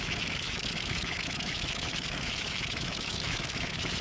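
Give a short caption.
Steady rush of wind and road noise on a moving Yamaha MT-07 Tracer, with its 689 cc parallel-twin engine running underneath at cruising speed, still in its break-in period.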